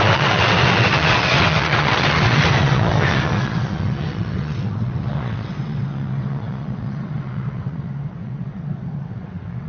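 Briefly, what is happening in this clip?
A Bombardier Challenger 850 (CL600) business jet's two rear-mounted General Electric CF34 turbofans on the landing rollout, under reverse thrust.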